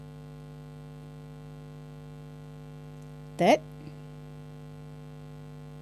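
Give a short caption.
Steady low electrical mains hum, a buzz of several unchanging tones.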